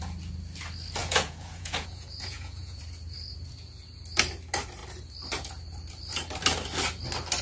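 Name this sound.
clicking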